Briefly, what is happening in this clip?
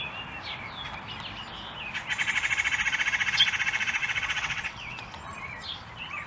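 Backyard songbirds chirping and trilling steadily, with a few short sharp snaps standing out.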